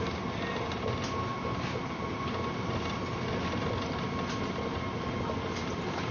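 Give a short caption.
Riding inside a moving train car: steady running noise with a faint steady whine and scattered clicks of the wheels over the track.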